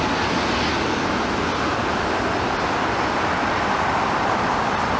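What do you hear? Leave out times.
Airbus A350-900's Rolls-Royce Trent XWB jet engines running as the airliner rolls along the runway.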